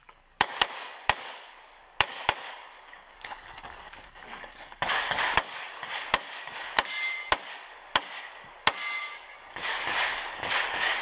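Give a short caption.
Handgun shots fired rapidly in quick pairs and short strings, with brief pauses between groups: a competitor shooting a timed practical-pistol (IPSC) stage.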